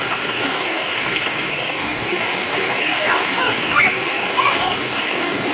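Shallow forest stream running steadily, with children splashing in the water. High children's voices call out over it in the second half.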